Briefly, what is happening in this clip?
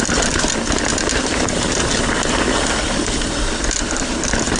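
Trek Fuel EX 7 mountain bike riding over a rough, rocky trail, heard from a camera mounted on the rider: a steady low wind rumble over the microphone, with the tyres on rock and dirt and rapid clattering and rattling from the bike.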